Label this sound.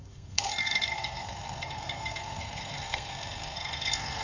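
vacuum pump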